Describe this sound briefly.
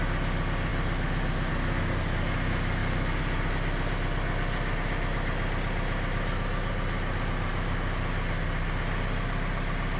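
Tractor engine running steadily while towing a trailer-mounted sawmill slowly out of the shop.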